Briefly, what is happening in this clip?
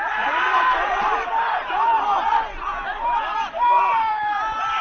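Football match sound: players' calls and a few ball kicks.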